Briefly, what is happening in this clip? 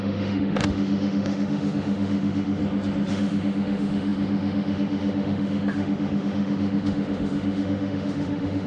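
Steady electrical hum of a running household appliance motor, with a few faint clicks now and then.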